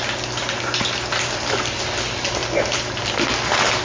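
Four-week-old Swiss mountain dog puppies lapping and smacking at soft mush in their bowls: a dense patter of small wet clicks and slurps, a little louder near the end.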